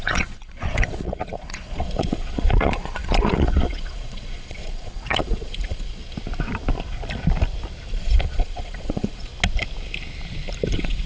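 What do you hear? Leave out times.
Muffled underwater sound heard through a camera housing: irregular sharp clicks and knocks as gloved hands and diving gear handle a mesh catch bag, over a steady wash of water.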